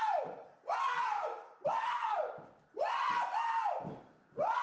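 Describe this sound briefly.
A man yelling in jubilation.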